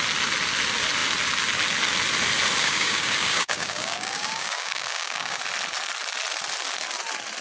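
Wheat field burning: a dense crackling hiss of fire. A cut about three and a half seconds in drops it to quieter crackling, with a few faint rising tones over it.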